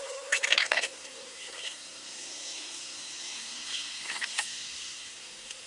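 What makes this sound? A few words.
animal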